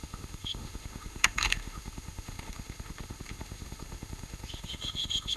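Small garden fountain bubbling and gurgling right at the microphone. A short sharp splash comes about a second in, and near the end lesser goldfinches give a quick run of high chirps.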